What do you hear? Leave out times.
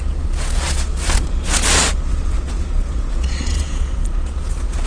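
Steady low hum with scattered soft rustles and taps.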